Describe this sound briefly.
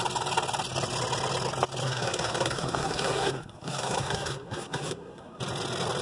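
Scroll saw running with a number 5 blade moving up and down through a wooden board as it cuts interior fretwork openings.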